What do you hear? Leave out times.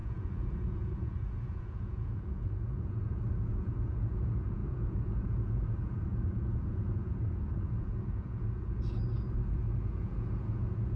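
Steady low rumble of a car's tyre and engine noise heard from inside the cabin while cruising on a highway.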